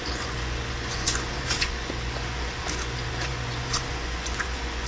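A person chewing a fry with his mouth close to the microphone: scattered small mouth clicks and smacks over a steady low hum.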